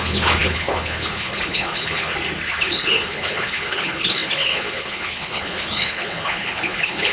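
Hill myna giving a string of short, high whistles and chirps, several of them rising sharply in pitch, over a low hum that fades out about a second in.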